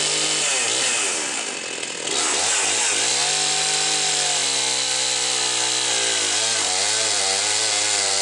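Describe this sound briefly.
Husqvarna 50 two-stroke chainsaw running at full throttle while cutting through a large log.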